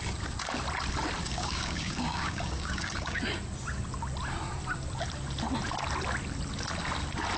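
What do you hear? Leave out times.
Water splashing, sloshing and dribbling in a shallow muddy pond as a person wades and handles a duck in the water.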